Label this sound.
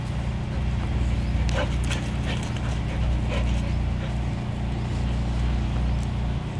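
goat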